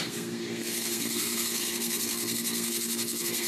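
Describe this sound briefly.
Spice grinder being twisted by hand: a few sharp clicks.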